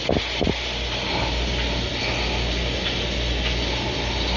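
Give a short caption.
Bacon frying in a pan.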